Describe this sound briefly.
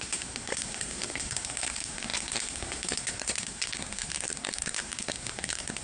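Campfire crackling with dense, sharp snaps of burning wood.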